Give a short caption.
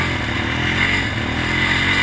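A snorkeled mud ATV's engine being ridden over rough dirt, revving up and down again and again as the throttle is worked.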